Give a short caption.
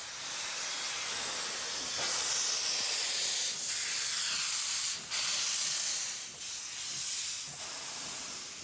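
Steam locomotive 2705 passing close, its open cylinder drain cocks blowing a loud, steady hiss of steam.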